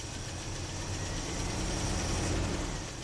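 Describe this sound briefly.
Carbureted engine of a 1976 Chevy Blazer running, its throttle worked by hand at the carburetor so that it revs up and settles back several times. The owner finds that the carburetor drips fuel when the throttle is opened, flooding the engine.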